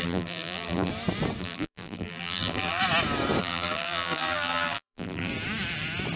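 Youth 65cc two-stroke motocross bikes racing, their engines revving up and down with a quickly wavering, rising and falling pitch as the riders work the throttle. The sound drops out abruptly twice, about one and a half and four and a half seconds in.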